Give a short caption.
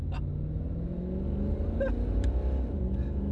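Holden 308 V8 in a VK Commodore accelerating hard from a standstill, heard from inside the cabin.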